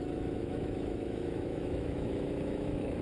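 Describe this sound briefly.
Racing kart engine at full race pace, heard onboard.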